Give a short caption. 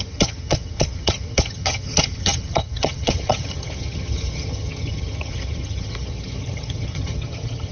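Stone pestle pounding chillies and garlic in a stone mortar.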